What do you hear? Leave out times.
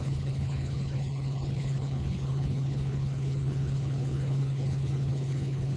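Robinson R44 helicopter in flight, heard from inside the cabin.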